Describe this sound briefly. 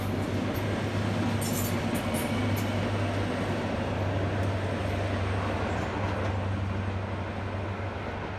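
A short InterCity 125 (HST) set passing, its Class 43 diesel power cars humming steadily along with the rumble of wheels on the rails.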